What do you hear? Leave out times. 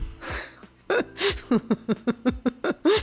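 People laughing hard in rapid, repeated bursts of ha-ha's and breathy gasps.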